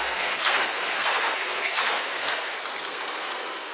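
Machine-gun fire in a firefight: a string of sharp shots, roughly two a second, over continuous loud noise.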